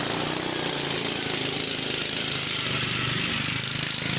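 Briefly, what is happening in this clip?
Racing lawn tractor's 12 hp Briggs & Stratton single-cylinder flathead engine running hard under way, with a rapid, staccato exhaust beat.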